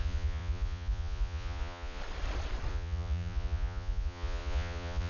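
Wind buffeting the microphone: a loud, gusty low rumble with a fainter hiss above it.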